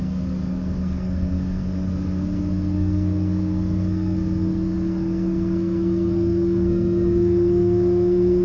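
Embraer ERJ-135's Rolls-Royce AE 3007 turbofan heard from inside the cabin while spooling up during engine start: a steady low hum with a whine that rises slowly in pitch and grows louder toward the end.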